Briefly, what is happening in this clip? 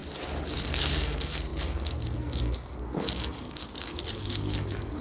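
Thin plastic supermarket bag over a head crinkling and rustling in irregular bursts as a metal highlighting hook pokes through it and pulls strands of hair out through the holes.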